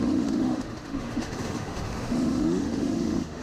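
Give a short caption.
Dirt bike engine under way on a dirt trail, its note rising and falling again and again as the throttle is opened and closed.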